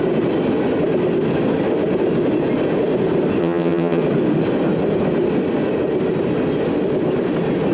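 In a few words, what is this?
freight train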